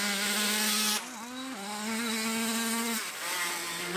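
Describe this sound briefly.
Small motocross bike engines running hard on a dirt track.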